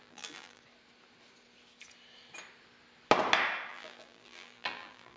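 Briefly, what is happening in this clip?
Heavy cast-iron transmission case being handled and turned on a wooden block.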